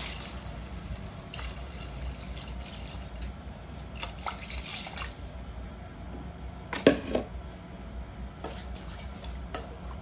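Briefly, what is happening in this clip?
A pot of chicken broth for tinola simmering, bubbling and popping softly.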